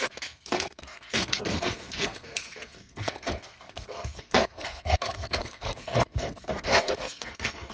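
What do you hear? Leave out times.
A hand-held blade scraping and scoring a plastered wall.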